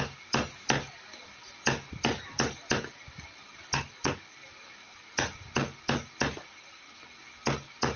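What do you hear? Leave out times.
Hammer striking repeatedly in quick runs of about three to five blows, with short pauses between runs, during woodwork.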